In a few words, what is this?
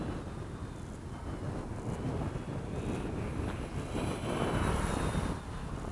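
wind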